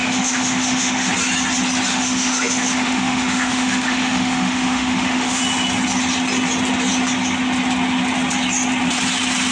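Batter sizzling on a hot cast iron tawa, with a few light scrapes and ticks of a metal spatula working under the crepe's edge, over a steady low mechanical hum.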